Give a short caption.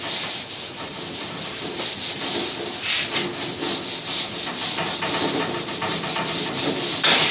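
A handheld duster rubbing across a whiteboard in repeated wiping strokes, erasing marker writing. A few short sharp knocks stand out.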